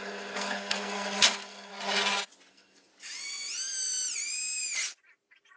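Bench drill press running and boring into a steel plate, a steady motor hum under the cutting noise for about two and a half seconds. After a short gap, a different high machine whine steps up and down in pitch for about two seconds, then it goes quiet.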